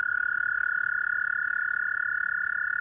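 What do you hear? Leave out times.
Toads trilling in long, steady, high trills.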